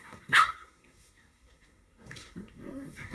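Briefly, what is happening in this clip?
Two dogs, a Chinese Crested powderpuff puppy and a Jack Russell terrier, play-fighting.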